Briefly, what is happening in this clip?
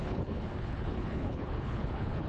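Motorcycle riding at road speed, most likely a Yamaha MT-09: steady wind noise on the rider's microphone over the engine, whose pitch rises and falls a few times with the throttle.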